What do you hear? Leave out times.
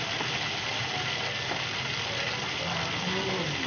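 Hot oil sizzling and crackling steadily in a deep pot as breaded chicken drumsticks deep-fry.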